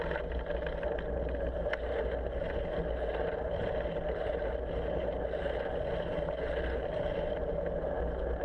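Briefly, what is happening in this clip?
Steady whirring hum of a bike riding along a packed-snow road, with tyre and wind noise on the handlebar mount.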